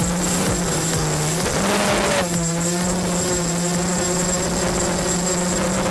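A mini racing quadcopter's electric motors and propellers whirring in flight, as heard from the quad's onboard camera. The pitch dips and shifts about one and a half seconds in as the throttle changes.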